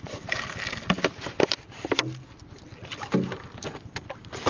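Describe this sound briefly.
Hands handling plastic jars and their lids: irregular clicks, taps, scrapes and crinkling of plastic.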